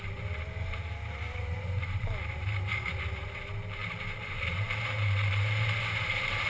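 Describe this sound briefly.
Car engine pulling hard.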